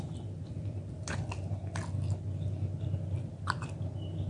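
Close-up chewing of rice and pan-fried chicken eaten by hand, with a few short wet mouth clicks about a second apart, over a low steady hum.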